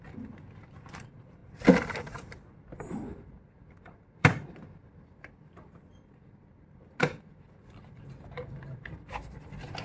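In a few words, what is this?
plastic packaging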